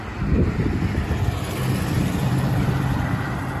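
Road traffic passing, with tyre and engine noise as cars and a pickup truck towing a trailer go by, and wind on the microphone. A brief low thump about half a second in.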